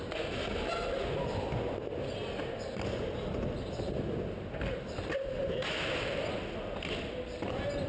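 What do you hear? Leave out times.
Skateboard wheels rolling across a concrete mini ramp, with several louder passes and board clacks, over a steady murmur of people talking.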